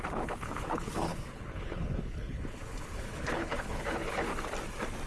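Specialized Turbo Levo electric mountain bike riding down a dirt trail: tyres crunching over loose ground and the bike rattling in dense clatter. The clatter eases for a moment about one and a half seconds in, then picks up again.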